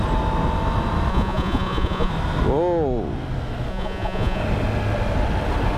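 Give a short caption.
Kawasaki ZX-10R's inline-four engine running at city cruising speed under a steady rush of riding wind.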